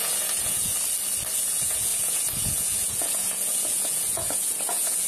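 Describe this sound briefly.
Chopped onions sizzling as they drop into hot oil with whole spices in a pot, while a wooden spatula scrapes them off a plate with a few light knocks.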